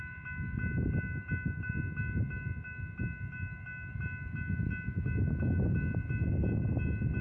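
Railroad crossing warning bell ringing in a fast, even, repeating chime that keeps going while the gate arms are raised, a sign of the crossing malfunctioning. A low rumble sits underneath.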